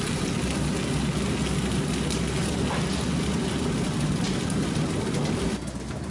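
Food sizzling in hot oil in a pan: a steady hiss with a few faint pops over a low hum. The level drops abruptly about five and a half seconds in.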